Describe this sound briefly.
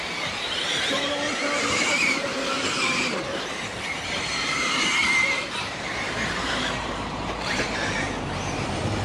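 Radio-controlled model cars racing on an off-road track: their motors whine, rising and falling in pitch as they speed up and slow down.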